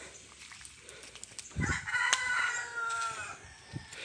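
A rooster crowing once, a single call of about a second and a half that starts about two seconds in.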